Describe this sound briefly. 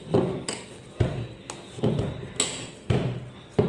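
Stiff murukku dough being kneaded by hand in a bowl.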